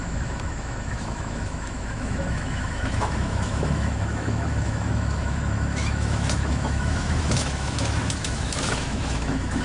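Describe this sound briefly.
Safari vehicle driving on a rough dirt track, its engine running as a steady low rumble with scattered knocks and rattles from the bumps.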